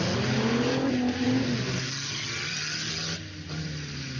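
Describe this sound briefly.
Several stock cars racing on a dirt track, their engines revving up and dropping back in overlapping rising and falling notes as they accelerate through the turn and shift gears.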